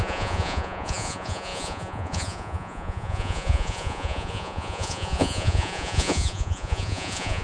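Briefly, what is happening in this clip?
Traxxas TRX-4 RC crawler crawling over dry leaves, roots and twigs, giving scattered small crackles and rustles over a steady low rumble.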